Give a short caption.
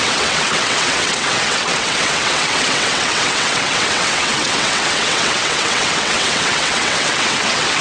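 Steady rain falling on wet leaves and moss, with a few louder single drops now and then.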